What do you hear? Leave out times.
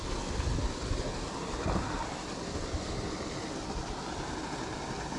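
Steady rushing noise of wind buffeting the microphone outdoors.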